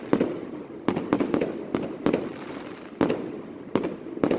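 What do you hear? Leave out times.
Fireworks display.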